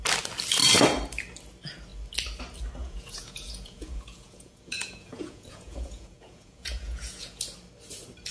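People eating with their hands at a table: faint chewing and mouth sounds with scattered light clicks of plates and bowls, and one brief louder noisy sound just under a second in.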